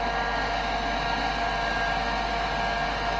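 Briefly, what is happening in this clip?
Heat gun running steadily, blowing hot air with a steady whine over the rush of air, heating the foam so the pieces stick together.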